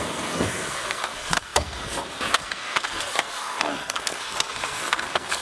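Hockey skate blades scraping and carving on the ice, with repeated sharp clacks of sticks and puck, one louder crack a little over a second in.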